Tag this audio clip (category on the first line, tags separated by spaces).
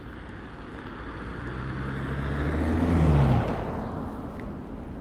Soundscapes > Urban
car tampere vehicle